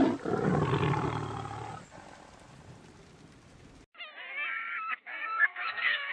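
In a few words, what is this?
lion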